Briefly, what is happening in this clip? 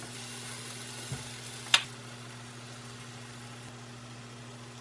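Food sizzling in a pan over a steady low hum, with a few sharp clinks of a utensil against cookware.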